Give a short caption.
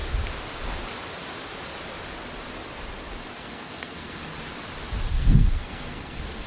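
Steady outdoor hiss.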